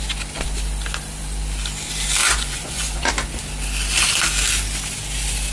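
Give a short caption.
Brown packing tape being pulled off its roll in several crackling rips.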